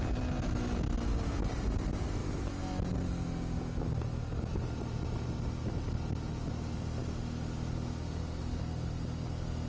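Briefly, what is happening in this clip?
Motorcycle engine running at road speed.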